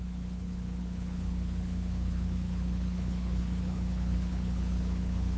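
A steady low hum with an even hiss over it, slowly growing a little louder, with no separate events.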